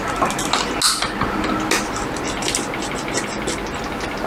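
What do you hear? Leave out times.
Scattered small clicks and taps of a plastic pry tool working at the connectors and metal frame of an opened iPad Pro.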